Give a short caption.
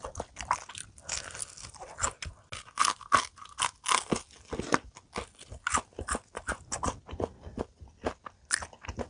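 Close-up eating sounds of crispy fried chicken.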